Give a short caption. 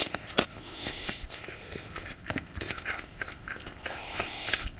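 English springer spaniel puppy lapping water from a cup: a long run of small wet clicks and splashes.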